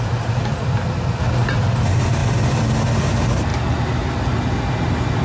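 Steady low machine hum in a home kitchen, with one light tap about one and a half seconds in.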